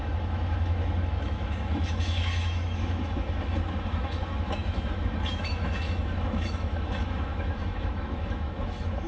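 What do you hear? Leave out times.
HO-scale model freight train running on the layout, led by a Great Northern diesel locomotive.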